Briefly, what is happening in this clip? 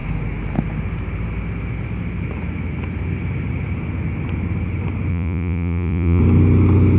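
Road vehicles passing.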